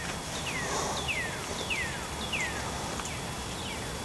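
A bird singing a series of about seven clear whistled notes, each sliding down in pitch, a little under two a second, the last few fading.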